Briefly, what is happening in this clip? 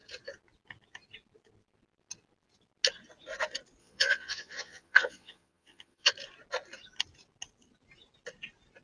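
Squirrels chewing and cracking seeds close to the microphone: faint, irregular dry clicks and crunches in clusters.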